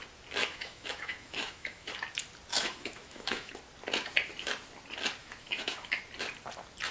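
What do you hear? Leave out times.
A person chewing crunchy food with the mouth closed.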